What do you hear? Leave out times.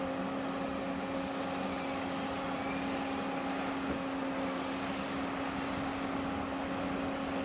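Liebherr R980 SME front shovel's diesel engine running under load while digging and loading, with a steady pitched hum.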